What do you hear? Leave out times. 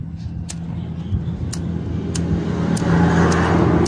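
About ten sharp clicks of a flint lighter's spark wheel being struck over and over.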